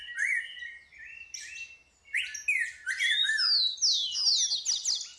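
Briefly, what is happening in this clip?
Several Brazilian wild songbirds singing at once: a dense, continuous mix of quick high chirps and trills, with overlapping songs and only brief lulls.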